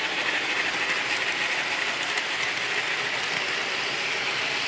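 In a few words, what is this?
model train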